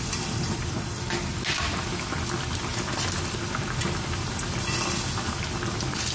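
Sandwiches deep-frying in hot oil: a steady bubbling sizzle with a few sharp crackles and pops, one louder pop about one and a half seconds in.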